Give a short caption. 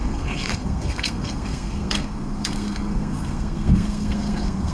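Scattered light clicks and taps.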